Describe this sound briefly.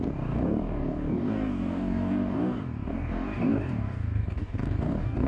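Yamaha YZ450FX dirt bike's 450cc four-stroke single-cylinder engine revving up and down as the throttle is opened and rolled off several times, held in first gear rather than shifted.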